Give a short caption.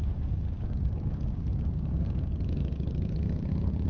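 Cruiser motorcycle engine running steadily at low parade speed, heard from the rider's seat, with other motorcycles riding close around it.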